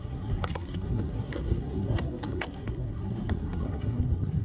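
A redfish (red drum) croaking while held out of the water, heard under heavy wind rumble on the microphone, with a few faint clicks.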